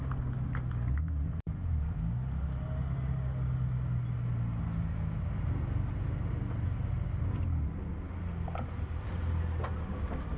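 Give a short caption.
BMW E30 race car's engine running at low revs with a steady low drone, heard from inside the stripped, roll-caged cabin as the car creeps through the paddock and waits.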